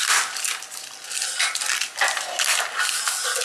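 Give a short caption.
Packaging being torn open and crumpled: irregular bursts of tearing tape and crinkling plastic wrap, with several louder rips late on, as a newly delivered appliance is unboxed.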